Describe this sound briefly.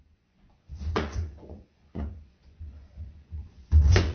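Kitchen knife dicing peeled potatoes into small cubes on a thin plastic cutting board laid on a stainless steel counter: irregular clusters of sharp knocks, each with a dull thud from the counter, separated by short pauses.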